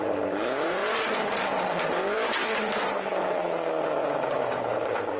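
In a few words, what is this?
car engine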